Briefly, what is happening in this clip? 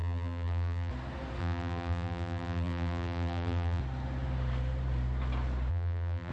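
Bobcat 751 skid-steer loader's diesel engine running as the machine drives in.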